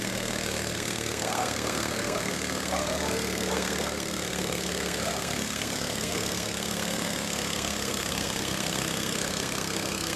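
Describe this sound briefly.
Modified riding lawn mower engine running steadily under load, holding an even pitch as it drags a weight-transfer pulling sled.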